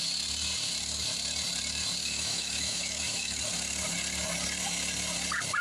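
Single-cylinder walk-behind-tractor engine of a homemade trike running with an uneven, pulsing beat, its low sound dropping away near the end. A small dog starts yapping in the last moment.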